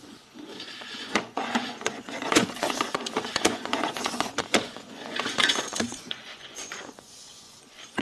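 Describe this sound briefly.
Clattering knocks and rattles of a drain inspection camera and its push-rod cable being pulled back through the pipe.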